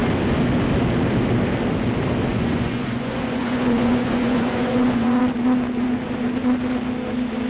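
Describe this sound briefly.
Multirotor drone's propellers buzzing with a steady hum, with wind noise over the microphone swelling now and then.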